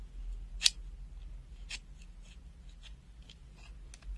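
Knipex 82 02 200 screw-extractor pliers being worked by hand, giving a series of short metallic clicks, one sharp click about a second in louder than the rest.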